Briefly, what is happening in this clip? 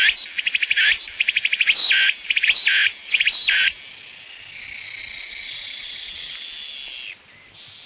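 A cicada singing.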